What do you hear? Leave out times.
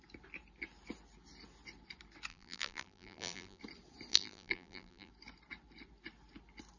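Close-up eating sounds: soft chewing of a clam-and-rice bento, with many small sharp clicks of wooden chopsticks against the plastic tray.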